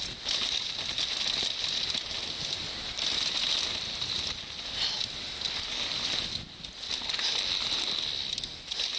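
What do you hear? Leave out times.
Helmet-camera audio of a downhill mountain bike running fast over a rocky dirt trail: a constant rush of wind and the rattle of the bike over stones.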